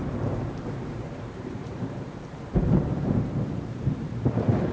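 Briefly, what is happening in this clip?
Rolling thunder with rain, fading in slowly.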